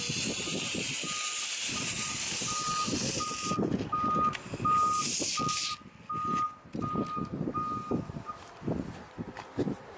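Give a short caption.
Aerosol can of WD-40 Specialist silicone spray hissing in several bursts through its straw into a car door's rubber window-glass channel, lubricating a slow power window.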